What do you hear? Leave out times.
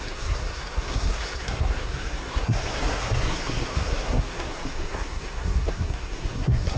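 Inflatable raft being rowed on moving river water: irregular splashes and slaps of the oar blades and of water against the raft's tubes.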